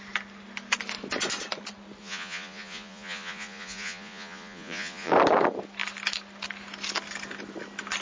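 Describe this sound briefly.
Hand tools working the bolts of a jockey wheel clamp on a steel trailer drawbar: scattered metal clinks, taps and knocks, with runs of rapid clicking in the later part.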